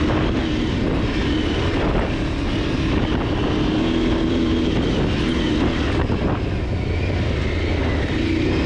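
Aprilia adventure motorcycle's engine running steadily while riding a dirt track, its pitch wavering slightly with small throttle changes, over a constant low rumble.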